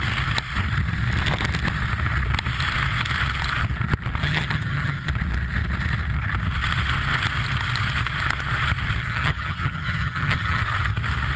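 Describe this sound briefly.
Telemark skis running over packed snow, heard through a camera mounted on the ski: a steady rushing hiss and rumble of the ski base and edges on the snow.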